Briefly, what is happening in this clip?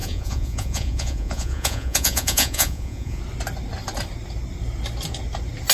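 Scattered light metallic clicks and clinks of an open-end wrench on the brass generator nut and fittings of a Coleman 508 camp stove as the nut is loosened and taken off, over a low steady hum.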